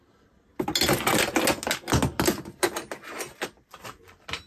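Rapid clatter of metal clicks from tools and parts being handled on a metal-strewn workbench, starting about a second in and lasting about three seconds, then a few scattered clicks.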